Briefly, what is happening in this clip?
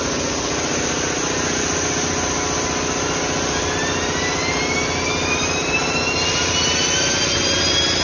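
Vacuum-forming machine's motors and pumps running with a steady mechanical hum made of several steady tones.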